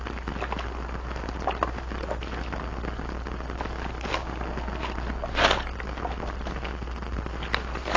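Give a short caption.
Crinkly clear plastic being handled close to the microphones: an irregular crinkling and crackling.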